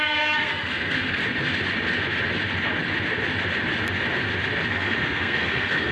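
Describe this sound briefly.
Passenger train running, heard from an open coach doorway: a steady rumble and rattle of wheels on the rails.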